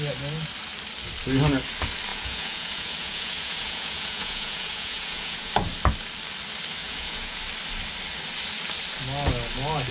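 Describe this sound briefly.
Leftover moose meat sizzling steadily as it fries in a skillet, with a few scattered clicks.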